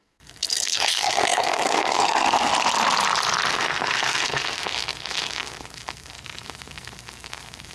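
Beer pouring into a glass and fizzing. It starts suddenly about half a second in with a dense crackle of foam, then dies away over several seconds into a faint fizz.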